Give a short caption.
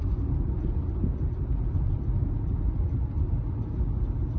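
Steady low road and engine rumble heard from inside a moving car's cabin.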